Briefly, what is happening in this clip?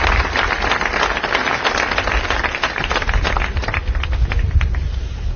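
Audience applause.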